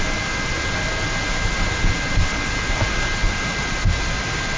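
Room tone on a desktop recording microphone: steady hiss with a faint high-pitched electrical whine, broken by a few soft, low knocks.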